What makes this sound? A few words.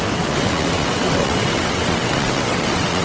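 river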